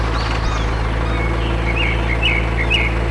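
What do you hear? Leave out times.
Tractor engine running at a steady low drone, with birds chirping over it.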